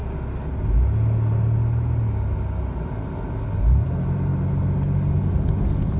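Car engine and road noise heard from inside a moving car, with a low thump about half a second in and another about three and a half seconds in, the engine note sitting higher after each.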